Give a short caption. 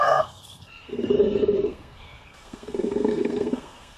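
Takin calling.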